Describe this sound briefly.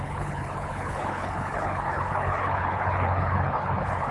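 Steady vehicle engine noise with a low hum underneath, growing slowly louder.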